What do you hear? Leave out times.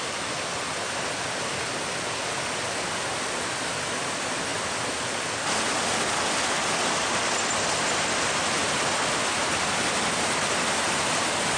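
Rushing water of a forest creek and small waterfall: a steady hiss of falling and splashing water.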